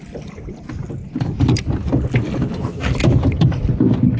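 Irregular series of short splashy knocks and clicks on and around a small fishing boat on calm water, roughly three a second, starting about a second in and loudest near the end.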